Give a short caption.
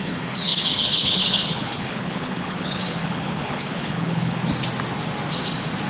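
Small birds chirping.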